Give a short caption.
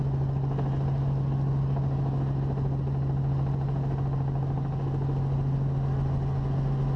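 Light helicopter in flight, heard from inside the cabin: the steady, loud drone of engine and rotors, with a strong low hum that never lets up.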